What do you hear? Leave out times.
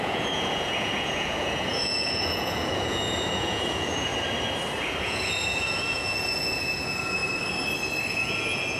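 JR East E721 series electric train pulling slowly into a platform as it slows to stop, its wheels squealing on the rails. Several high-pitched squeal tones come and go over the low running noise, loudest just before they cut off.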